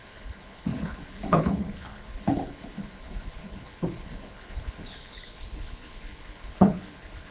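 Outdoor ambience with a steady high insect drone and a few faint bird chirps. Over it come irregular close scrapes and dull knocks, the loudest a sharp knock about seven seconds in.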